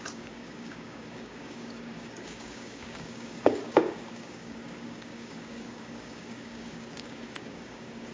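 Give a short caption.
Gloved hand squeezing pandan leaves in a glass bowl of frothy egg and coconut milk custard mixture: soft wet squishing and splashing, over a steady low hum.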